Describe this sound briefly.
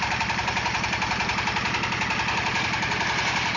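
Small single-cylinder diesel engine driving a portable hydraulic water-well drilling rig, running steadily under load with a fast, even chugging beat and a steady whine over it.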